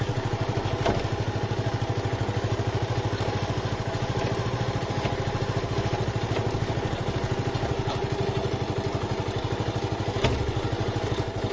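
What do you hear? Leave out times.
Motorcycle engine running steadily while under way on a rough hill track.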